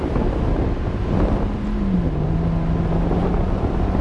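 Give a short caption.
Nissan Xterra's engine running under load while driving through dune sand.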